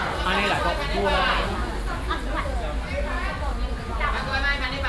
Fenglian St., Xinfeng Township - vendors peddling
vendors peddling, Traditional market, The plane flew through